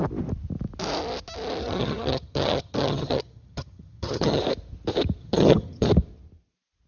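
A series of wet fart sounds, one after another, some short and some longer. They stop about half a second before the end.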